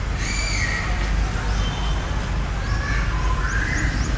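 Short high-pitched animal calls and chirps, a few about half a second in and more near the end as a quick run of short rising chirps, over a steady low rumble.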